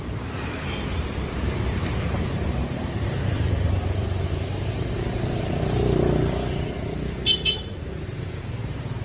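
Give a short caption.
Road traffic passing close by, with vehicles swelling past.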